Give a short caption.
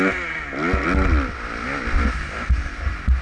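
Dirt bike engine revving up and down over and over, with wind rush over the microphone and thumps from the bike riding over rough ground.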